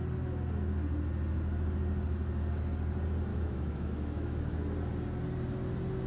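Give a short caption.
Mitsubishi Fuso LKG-MP37FKF city bus under way, heard from inside the cabin.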